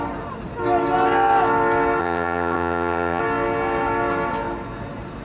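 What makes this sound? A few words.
horn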